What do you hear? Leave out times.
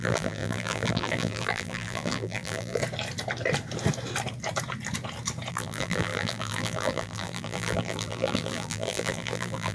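A dog eating from a plastic tub: a steady run of wet chewing and licking, with clicks and knocks as its teeth and snout hit the plastic.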